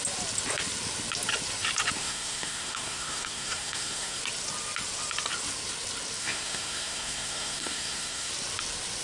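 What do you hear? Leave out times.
Knife tip clicking sharply and irregularly against a ceramic plate, about a dozen times, as a steamed egg cake is cut into pieces.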